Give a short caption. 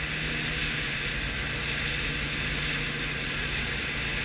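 Arctic Cat snowmobile running as it rides along, engine note steady.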